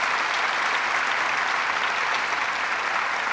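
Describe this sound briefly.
Audience applauding, a dense steady clapping throughout.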